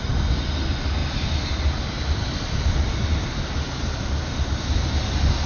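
JR Freight EF65 electric locomotive hauling a train of empty container wagons, approaching with a low rumble that grows slowly louder.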